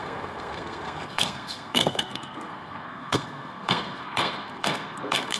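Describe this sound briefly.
Hatchet splitting dry kindling sticks on concrete.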